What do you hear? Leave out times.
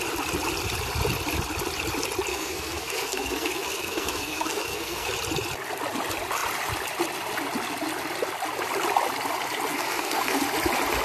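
Muddy water rushing through a narrow channel into a bamboo-and-net fish trap, with splashing as hands work the net in the current.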